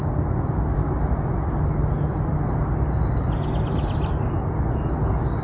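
Steady low outdoor rumble with faint bird chirps now and then, and a short, quick twitter about three and a half seconds in.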